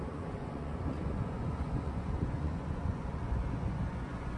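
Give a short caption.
John Deere 8370R's 9.0-litre six-cylinder diesel engine idling steadily, with a few louder low swells.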